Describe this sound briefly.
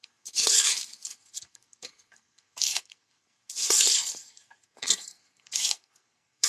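Pots, dishes and utensils being handled, clinking and scraping in a string of short bursts separated by brief pauses.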